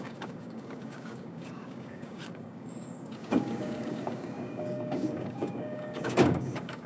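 Inside a JR East E233-7000 series commuter train car with a steady low hum, as at a standstill. A sudden clunk comes about three and a half seconds in, and a louder thump about two and a half seconds later, typical of the sliding passenger doors working.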